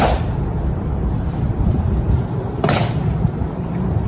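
Two sharp clicks about two and a half seconds apart from a Tomb of the Unknown Soldier sentinel's drill as he halts and turns on the mat.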